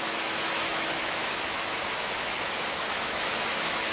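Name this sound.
city ambience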